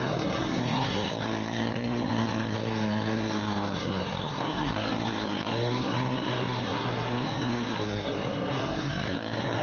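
All-terrain vehicle engine revving up and down over and over, its pitch rising and falling every second or two, as the machine churns through deep mud under load.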